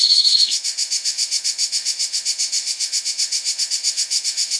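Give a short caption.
Cicadas chorus steadily throughout, a dense pulsing high-pitched buzz.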